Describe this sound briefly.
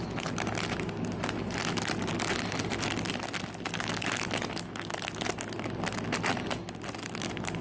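Clear plastic zip-top bag crinkling and crackling as hands work a squishy toy out of it, with many small irregular crackles over a steady low hum.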